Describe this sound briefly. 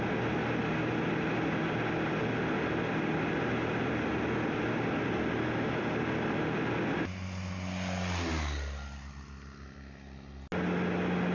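Single-engine light aircraft's propeller engine heard from inside the cockpit as a loud, steady drone through a low flyby.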